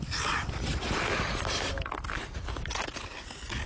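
Hockey skate blades scraping and carving on natural outdoor ice, with a run of sharp clicks from sticks and pucks striking the ice through the middle, over a steady low rumble.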